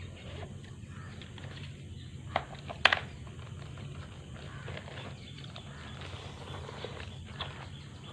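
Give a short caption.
Mouth-level eating sounds of a person slurping and chewing noodles.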